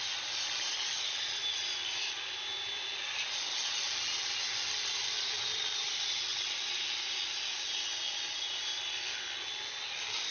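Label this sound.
angle grinder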